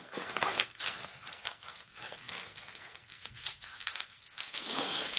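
Plastic packaging of a diamond painting kit crinkling and rustling as it is handled, in quick irregular crackles.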